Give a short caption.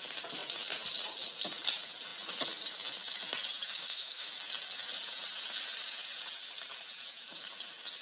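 Chicken leg quarters frying in hot oil in a pan.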